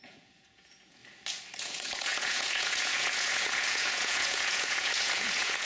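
Audience applauding: after a quiet moment the clapping starts about a second in and quickly builds to steady, full applause.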